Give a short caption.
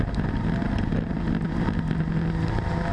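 Front-wheel-drive street stock race car's engine heard from inside the cockpit, running hard under racing load, its pitch climbing on the straights and dropping back for the corners, lap after lap, over a steady rattling of the car.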